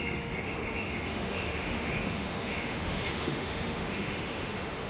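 Steady background noise with faint, short high-pitched chirps coming and going.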